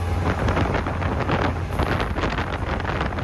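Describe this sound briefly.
Wind buffeting the microphone in irregular gusts over the steady low rumble of the moving vehicle that carries the camera.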